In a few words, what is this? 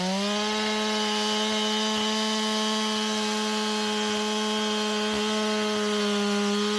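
chainsaw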